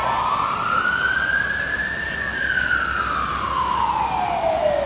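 Fire engine siren on wail: one slow sweep that rises over about two seconds, then falls back down for the next three.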